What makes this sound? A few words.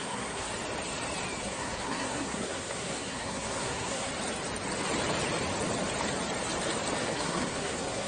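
ocean waves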